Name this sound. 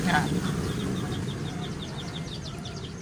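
vehicle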